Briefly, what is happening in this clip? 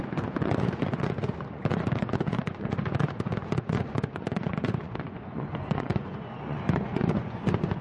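A large professional fireworks display: dense, continuous crackling and popping from many aerial shells and comets firing at once.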